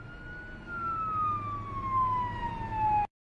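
Ambulance siren wailing: one slow rise and then a long, gradual fall in pitch, over a low steady hum. It cuts off suddenly about three seconds in.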